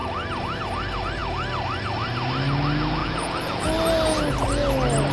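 Siren sound in a fast up-and-down yelp, about four sweeps a second, over a lower steady hum whose pitch rises about two and a half seconds in.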